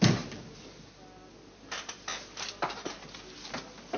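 A wooden door slams shut once, sharply, about a quarter of a second in. From about two seconds on come a run of small knocks and clicks.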